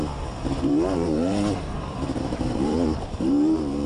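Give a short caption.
2015 Beta 250RR two-stroke dirt bike engine under load, the revs rising and falling in short bursts of throttle.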